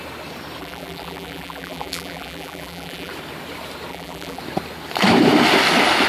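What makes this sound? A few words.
dog splash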